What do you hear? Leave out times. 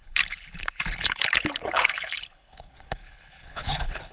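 Water sloshing and gurgling against an underwater camera in irregular bursts, over a low rumble.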